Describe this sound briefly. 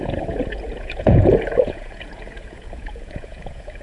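Muffled underwater water noise heard from below the surface: swirling and bubbling from swimmers moving through shallow water.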